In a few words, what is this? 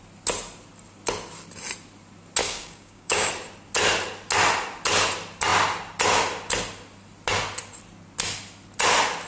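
cleaver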